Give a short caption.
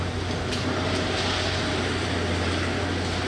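Hitachi 670 LCH excavator's diesel engine running steadily under load, with several bursts of crunching and scraping noise from the demolition work.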